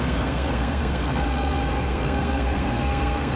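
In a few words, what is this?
rumble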